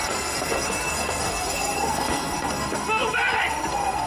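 Several people running on a pavement sidewalk, quick, irregular footfalls slapping the concrete, with a shout about three seconds in.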